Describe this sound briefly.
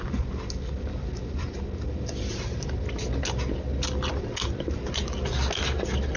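A man chewing soft sweet bread.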